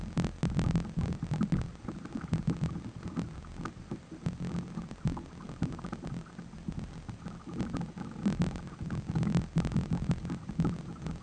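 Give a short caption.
Irregular muffled knocks and thumps on a wooden dugout canoe's hull, with sharp clicks mixed in, as fishing line and catch are handled in the boat.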